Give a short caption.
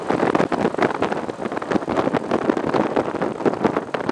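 Cruiser motorcycle riding at road speed: a steady engine drone mixed with wind rushing and fluttering over the microphone.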